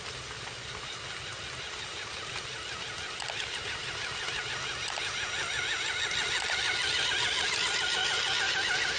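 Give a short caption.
Small electric motor and gears of an RC scale truck whining, the pitch rising and falling with the throttle, with a few sharp knocks scattered through.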